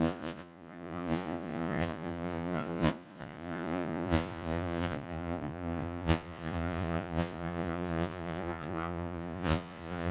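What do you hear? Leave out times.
Europirotecnica fireworks display.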